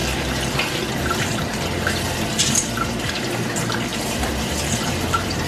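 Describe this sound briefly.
Kitchen faucet running steadily onto blueberries in a colander held in a stainless steel sink, the stream splashing over the berries as hands turn them, with scattered small clicks and splashes.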